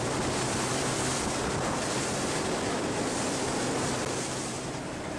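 Steady wind rushing over the microphone and sea wash, with a boat engine running low underneath.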